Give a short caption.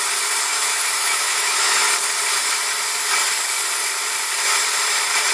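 Abrasive cloth pressed against a welded steel part spinning in a metal lathe, cleaning up the weld: a steady abrasive hiss over the running lathe.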